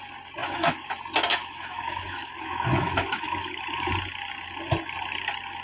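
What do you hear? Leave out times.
JCB 3DX backhoe loader's diesel engine running steadily under load as the backhoe bucket digs, with a few sharp knocks.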